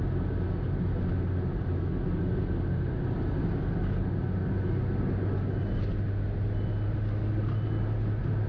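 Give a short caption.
Volkswagen car's engine and tyre noise heard from inside the cabin while cruising on the highway.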